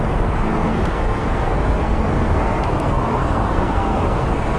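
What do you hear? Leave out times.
Steady road and wind noise of a car driving along a country road, heard from inside the car, with a heavy low rumble.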